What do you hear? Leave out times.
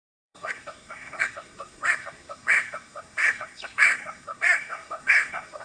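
Hornbill calling.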